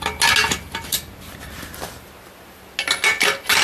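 Metal handle sections of a folding survival shovel clinking against each other as they are handled and screwed together: a few clinks in the first second, a lull, then a quick run of clinks near the end.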